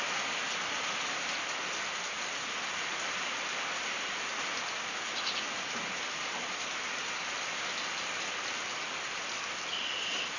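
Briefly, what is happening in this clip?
Steady rain on a tin roof, an even patter.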